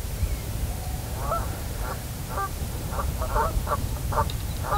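Geese honking faintly in a string of short calls that start about one and a half seconds in, over a steady low rumble.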